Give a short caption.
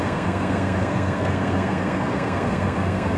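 Kubota DC-70 rice combine harvester's diesel engine running steadily as it harvests, with a regular pulsing throb in its low note.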